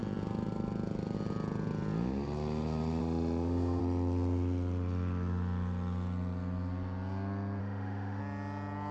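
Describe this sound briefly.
Radio-controlled T-28 Trojan model airplane flying overhead, its engine and propeller note rising and falling in pitch as it manoeuvres.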